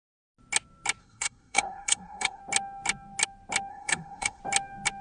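A clock ticking evenly at about three ticks a second, starting a little after half a second in. A faint steady held tone joins about 1.5 s in.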